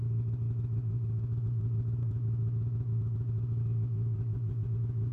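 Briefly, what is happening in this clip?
Polaris snowmobile engine running loudly and steadily at idle just after starting.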